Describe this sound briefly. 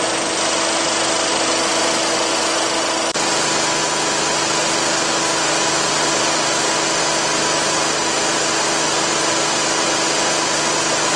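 J.P. Sauer WP311L ship's piston air compressor running steadily: a loud, even machine noise with a strong constant hum.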